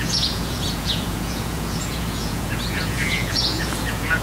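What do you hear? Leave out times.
Birds chirping: many short, high calls scattered throughout, some of them quick trills.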